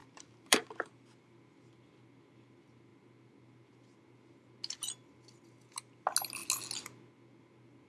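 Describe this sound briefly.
Sparse light clicks and taps of paper and small craft pieces handled on a tabletop.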